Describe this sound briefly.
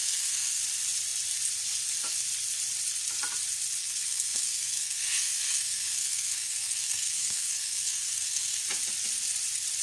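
Flour-dredged beef cubes browning in shallow oil in a pan: a steady sizzle with a few scattered small pops.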